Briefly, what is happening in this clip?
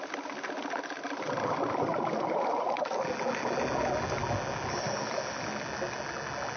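Underwater recording of a scuba diver breathing.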